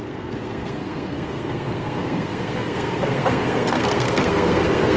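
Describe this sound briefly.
Brush Type 2 Class 31 diesel locomotive, with its English Electric 12SVT V12 engine, passing with a train of coaches.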